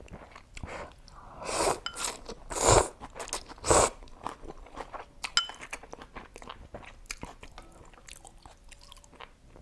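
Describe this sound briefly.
Close-miked slurping and chewing of instant noodles in soup, with wet mouth clicks between several loud slurps.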